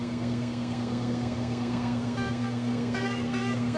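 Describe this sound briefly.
A steady low hum under a haze of background noise, with faint distant voices now and then.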